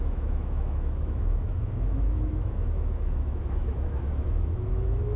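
A city bus's engine and road rumble heard from inside the passenger cabin, a steady low drone. Near the end a thin whine rises in pitch as the bus gets moving.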